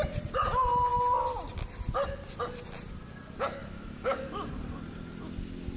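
An animal whining: about seven short, high whines, one held for nearly a second about half a second in, over a low rustling.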